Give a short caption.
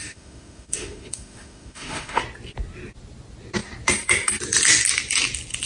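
Brown eggshells filled with clear slime being cracked and peeled off by hand: about six bursts of crackling and crunching shell with quiet gaps between them.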